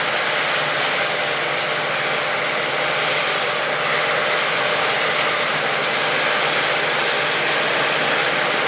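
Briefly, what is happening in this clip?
Claas combine harvester running while cutting a standing cereal crop: its engine and the rattling header and threshing machinery make a steady mechanical din that grows gradually louder as the machine comes closer.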